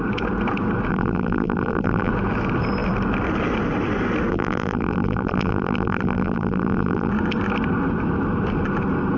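Steady rush of wind over a bicycle-mounted camera's microphone on a fast road descent, with scattered short clicks.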